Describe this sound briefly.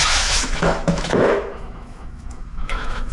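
Long cardboard shipping box rubbing and rustling as new Yakima round bars are slid out of it and handled, with scrapes and knocks of the bars.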